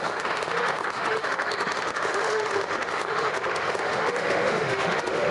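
Audience applauding, a steady dense clapping throughout.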